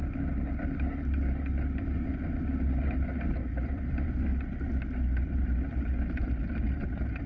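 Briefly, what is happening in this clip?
ATV engine running steadily while riding along a dirt trail, heard up close from the machine the camera is mounted on.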